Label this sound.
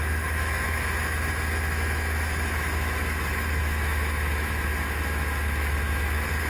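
paramotor engine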